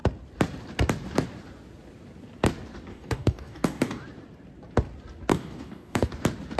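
Aerial firework shells bursting: about fifteen sharp bangs at irregular intervals, some in quick clusters, each trailing off in a short echo, with a brief lull about a second in.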